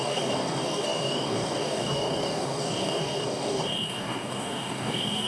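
Crickets chirping at night in long, even trills with short gaps between them, over a steady background hiss that drops away about three and a half seconds in.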